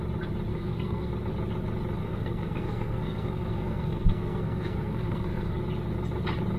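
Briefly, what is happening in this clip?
Outboard motor of a C-Dory 22 cruiser idling steadily, heard from inside the boat's cabin.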